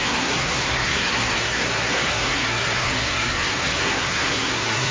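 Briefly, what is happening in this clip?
Avro Lancaster's four Rolls-Royce Merlin V12 engines running with propellers turning: a steady, loud engine drone under the rushing hiss of the propeller wash.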